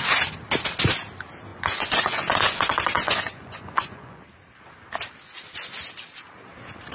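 Aluminium foil crinkling as it is handled, then chopped vegetables tipped from a metal camping pot onto the foil: a dense run of clicks and taps about one and a half to two and a half seconds in, with a few single taps after.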